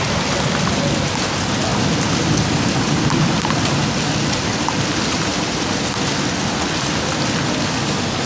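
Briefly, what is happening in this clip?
Heavy rain falling steadily and splashing on wet surfaces, with a few sharp taps of drops striking something close by.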